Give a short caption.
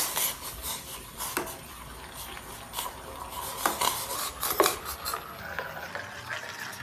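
Metal spoon stirring milk in a stainless steel saucepan.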